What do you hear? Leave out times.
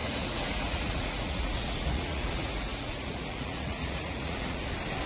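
Steady rushing of breaking sea surf, with wind rumbling on the microphone.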